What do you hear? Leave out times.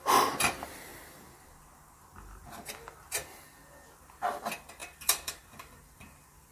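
Scattered clicks, clinks and small knocks of hand tools working against the metal casing of a mini USB desk fan as it is being pried apart, coming in three short clusters.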